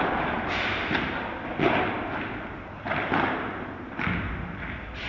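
Padel ball hit back and forth with solid paddles and bouncing off the court and glass walls: a string of sharp, irregularly spaced pops and thuds, each trailed by hall echo.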